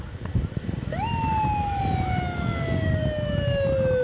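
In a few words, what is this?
siren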